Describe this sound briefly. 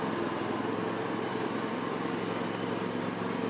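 The 22 hp Kawasaki two-cylinder engine of a 2009 John Deere X320 lawn tractor runs steadily as the tractor drives across the grass.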